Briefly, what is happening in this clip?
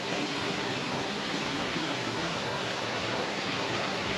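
Waterfall pouring, a loud, steady rush of falling water.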